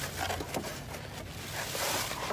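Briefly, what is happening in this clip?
Cardboard parts box being opened by gloved hands and a new ignition coil taken out.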